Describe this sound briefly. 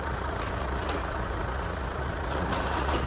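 A heavy engine running steadily, with a few sharp knocks.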